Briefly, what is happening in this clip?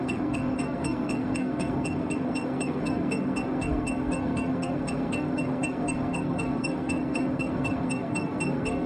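Cosmetic facial laser firing.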